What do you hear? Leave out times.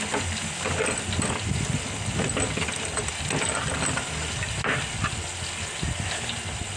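Battered banana fritters deep-frying in a large pot of hot oil: a steady sizzle with scattered sharp pops and clicks.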